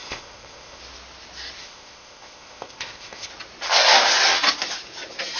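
Plastic car grille being handled and turned over: a few light clicks, then a scraping rustle of plastic against hands and backdrop about three and a half seconds in, and a shorter one near the end.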